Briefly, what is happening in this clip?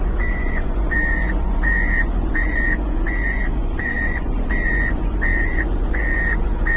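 Komatsu motor grader's diesel engine running.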